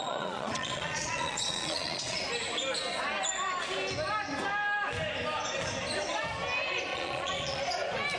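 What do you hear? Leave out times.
A basketball being dribbled on a hardwood court, its bounces echoing in a gymnasium, under steady shouting from players and coaches.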